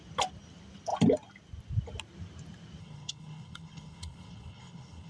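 A few short water plops and drips, the loudest just over a second in and dropping quickly in pitch. A few faint ticks follow.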